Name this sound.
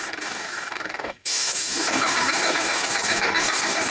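paint sprayer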